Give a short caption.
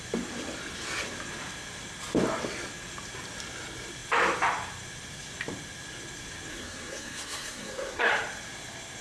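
Chicken broth poured from a carton into a pot of hot sauce.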